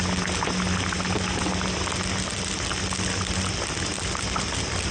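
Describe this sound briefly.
Raw-mango fish curry boiling hard in a metal pan over a wood fire, a steady bubbling dense with small pops.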